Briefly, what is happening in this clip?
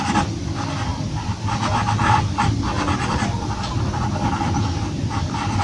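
Graphite pencil scratching on drawing paper in quick, repeated shading strokes.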